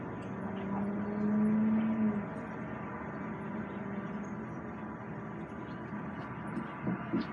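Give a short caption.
Steady engine hum inside an idling bus waiting in traffic.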